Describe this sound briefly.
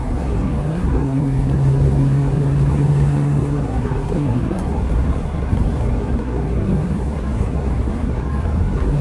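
BMW E36's engine running at steady moderate revs, heard from inside the cabin over road and wind noise.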